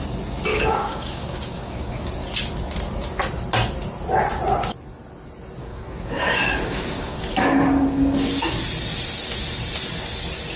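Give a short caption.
Tri-tip steak sizzling as it sears on the grill grate of a Big Green Egg over a very hot charcoal fire: the direct-heat final sear of a reverse sear, browning only the outside. A few sharp clicks of stainless tongs against the grate come through the sizzle.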